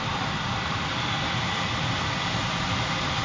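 Steady kitchen stove noise: a range hood fan running with a hum, over food frying in hot pans, including a steak in a smoking-hot cast iron skillet.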